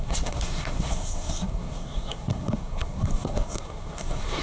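Handling noise on a clip-on lapel microphone: scattered small clicks, taps and rubbing as the mic is fiddled with against a flat object held in the hands.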